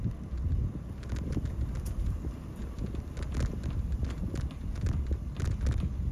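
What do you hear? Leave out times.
Road traffic on a street.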